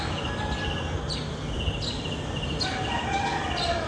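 Outdoor ambience: a rooster crows faintly in the distance about three seconds in, over high chirps that repeat about once a second and a steady pulsing insect trill.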